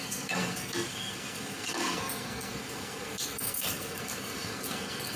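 Perforated metal spatula stirring cauliflower in a metal pot, clinking and scraping against the pot's side in a handful of sharp knocks, the loudest near the start and about one and a half seconds in. A steady low hiss lies under it.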